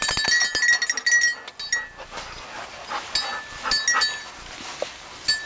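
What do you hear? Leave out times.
Hunting dog's collar bell jingling and clinking in uneven bursts as the dog moves.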